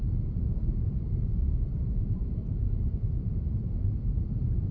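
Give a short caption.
Steady low cabin rumble inside an Airbus A330-300 descending on approach: its Rolls-Royce Trent 700 engines and the rush of air over the fuselage, heard through the cabin wall at a window seat.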